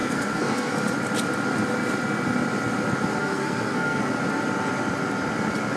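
Steady machine hum with a constant high whine over it, and a few faint ticks.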